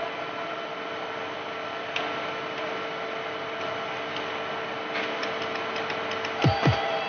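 Steady hum with light clicks of a contactor's plastic housing parts being handled and fitted together. Near the end come two quick thuds that sweep down in pitch.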